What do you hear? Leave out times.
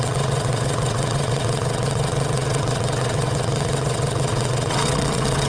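Nuffield tractor engine running steadily at low road speed, heard close from the bonnet.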